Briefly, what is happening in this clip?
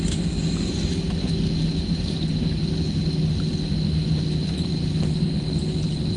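Cabin noise of an Airbus A320-family jet rolling out on the runway just after landing.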